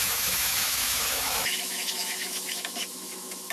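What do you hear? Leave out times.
Butter, minced garlic and white wine sizzling and bubbling in a frying pan as they are stirred with a spatula.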